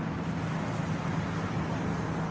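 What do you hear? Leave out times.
A steady low mechanical hum over a broad, even hiss, unchanging throughout.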